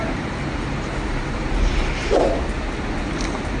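Onions, tomatoes and mint sautéing in oil in an aluminium pressure cooker: a steady low hiss of frying while a slotted metal spoon stirs, with one short, sharper scrape a little past halfway.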